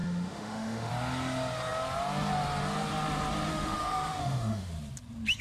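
A lifted 4x4 SUV's engine revving hard under load on a climb up a steep dirt bank, its tyres spinning in the soil. The revs rise and hold, then fall away about four and a half seconds in, followed by two short, sharp, high sounds.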